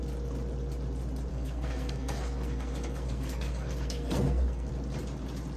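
Creamy pasta sauce simmering quietly in a skillet on an electric stove, a faint bubbling crackle over a low steady hum, with a soft bump about four seconds in and another near the end.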